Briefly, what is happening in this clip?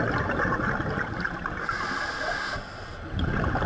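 Underwater scuba breathing.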